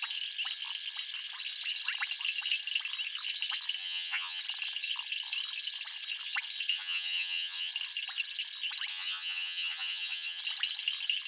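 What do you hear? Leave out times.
Dense frog chorus at a waterhole: many short clicking calls over a steady high-pitched trilling, unbroken throughout.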